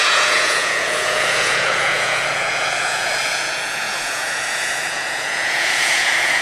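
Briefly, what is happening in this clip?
Jakadofsky Pro 5000 model gas turbine and rotor of a 2.5 m scale RC Bell 412 helicopter in flight: a steady high turbine whine under rotor noise.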